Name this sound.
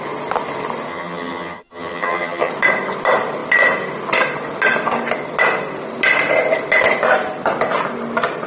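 spatula stirring pot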